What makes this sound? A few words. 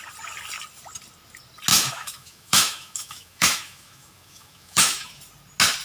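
machete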